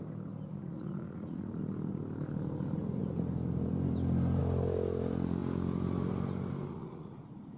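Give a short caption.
Road traffic climbing a hairpin bend: a diesel cargo truck's engine working steadily, joined by other engines including motorcycles.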